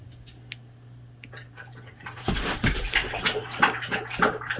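A boxer dog sniffing and snuffling at the floor in quick, irregular bursts, starting about two seconds in, after a few faint clicks.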